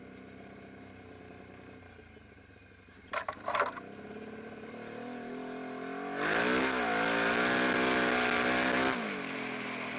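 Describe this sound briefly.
ATV engine running under throttle, its pitch rising and falling again and again as it is revved up and eased off.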